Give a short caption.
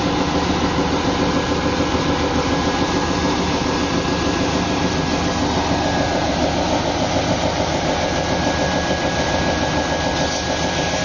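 Jonsen SGP1000 deburring machine running.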